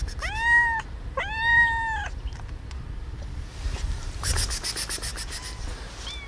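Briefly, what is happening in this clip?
Black-and-white cat meowing over and over.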